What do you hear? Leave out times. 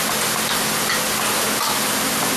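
Light, irregular clicks and taps of plastic 3D-printer carriage parts being handled and fitted by hand.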